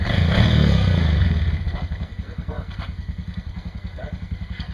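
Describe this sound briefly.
Small Honda ATV engine running.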